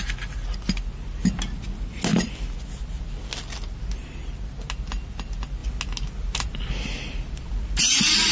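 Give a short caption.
Plastic case of a pocket multimeter being handled and opened up: scattered clicks and knocks.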